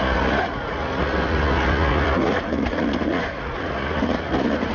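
2017 Yamaha YZ250 two-stroke single-cylinder dirt bike engine under hard riding, its pitch rising and falling again and again as the throttle is worked.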